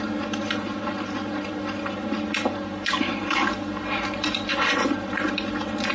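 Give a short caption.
Close-up mouth sounds of someone chewing blistered tiger-skin green peppers and meat: irregular wet smacks and squishes with scattered crisp clicks, over a steady low hum.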